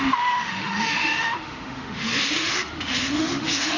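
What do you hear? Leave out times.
Toyota Supra drift car's engine revving up and down through the slides while its rear tyres screech and skid on the tarmac.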